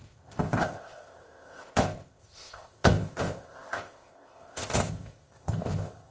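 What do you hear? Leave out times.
Skateboard with Spitfire Soft Slider wheels on a concrete garage floor and plywood ramps.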